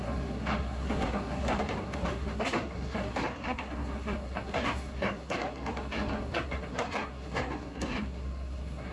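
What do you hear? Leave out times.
Kobelco SK140 excavator's diesel engine running with a steady low hum while the boom and arm are worked. Frequent irregular clattering knocks sound over it.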